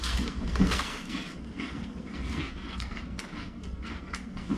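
Two people biting into and chewing smoked salmon on crackers, with a run of irregular crunches.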